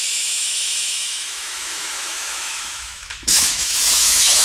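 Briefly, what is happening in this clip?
Pneumatic air drill drilling out spot welds in the car body's sheet steel: short bursts of a whining air motor over hissing exhaust air.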